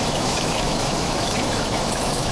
Cave Hill Mountain
I recorded this near a little water stream.